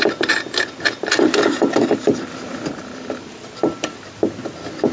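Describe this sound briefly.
Irregular light metallic clicks and taps of hands working small metal parts at a dishwasher's electrical junction box: fitting the toothed locknut that holds the supply wires.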